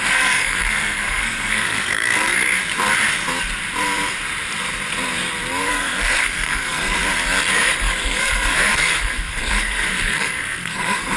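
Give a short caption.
Dirt bike engine revving hard and dropping back again and again as the bike is raced, its pitch climbing and falling with each run through the throttle. Wind buffets the helmet-mounted microphone.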